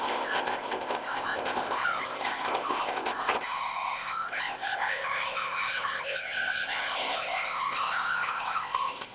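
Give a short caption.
A group of children clapping rapidly and chanting together.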